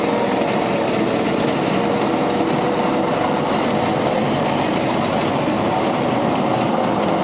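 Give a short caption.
A ride-on miniature railway train running along its track: the steady rumble and clatter of the small wheels on the rails.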